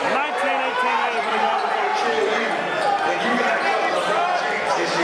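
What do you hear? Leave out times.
Basketball game in a gym: a ball bouncing on the hardwood court, with chatter and shouts from players and spectators throughout, echoing in the hall.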